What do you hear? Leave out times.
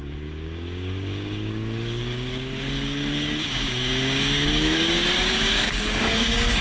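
Motorcycle engine pulling away and accelerating, its pitch rising.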